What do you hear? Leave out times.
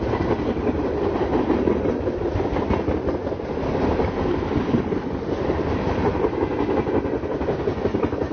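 Freight train's gondola cars rolling past: a steady rumble of steel wheels on rail with rapid clickety-clack from the trucks.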